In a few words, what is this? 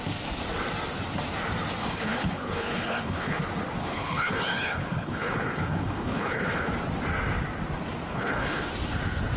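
children, sled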